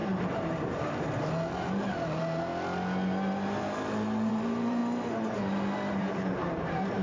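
Rally car's engine heard from inside the cabin under hard driving, its pitch dropping and climbing again through gear changes and lifts, with a brief tyre squeal through a corner around the middle.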